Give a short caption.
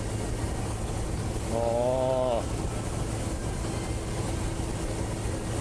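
Suzuki GSX-R1000 inline-four sport bike engine running at a steady cruise, mixed with wind rushing over the bike-mounted microphone.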